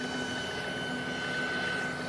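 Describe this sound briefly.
Radio-control model helicopter flying overhead: a steady high-pitched motor whine over rotor noise.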